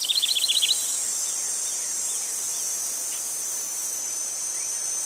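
A bird's fast trill of rapid chirps lasting about a second, over a steady high-pitched insect drone. A few faint bird chirps follow later.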